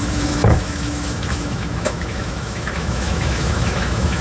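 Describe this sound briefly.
Kitchen faucet running into a sink while hands are washed with soap.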